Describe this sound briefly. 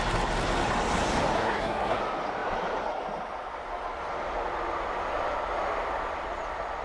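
LMS Black Five 4-6-0 steam locomotive 44871 running through at speed with its train.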